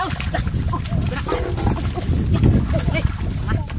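Feet and a woven bamboo basket trap splashing and sloshing in shallow muddy paddy water, with wind rumbling on the microphone. Short high-pitched vocal calls are heard near the start and again near the end.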